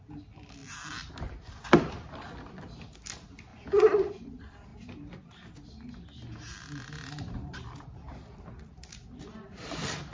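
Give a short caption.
Hand-work noises from crafting with a hot glue gun: scattered clicks and taps.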